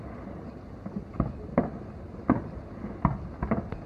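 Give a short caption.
Aerial fireworks heard from just over a mile away: an irregular string of shell bursts and bangs, each trailing a low rumbling echo.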